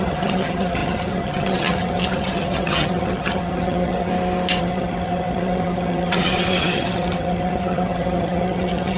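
Knife and spatula working through a baked pie crust in a foil tin: a few sharp clicks and taps and a short crunching scrape about two thirds of the way in, over a steady electrical hum.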